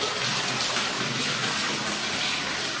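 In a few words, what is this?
water tap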